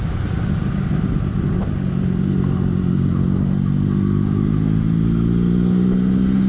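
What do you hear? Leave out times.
Motorcycle engine heard on board while riding, climbing in pitch under acceleration several times and dropping back as gears change, with wind rushing past.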